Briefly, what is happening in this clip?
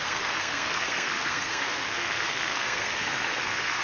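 Shallow mountain river rushing and babbling over stones, a steady, even flow.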